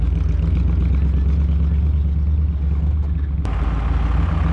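Truck engine running at low speed, a steady low hum heard from inside the moving cab. About two-thirds of the way in the sound cuts to a truck engine running close by outside, with a brief rise in pitch a second later.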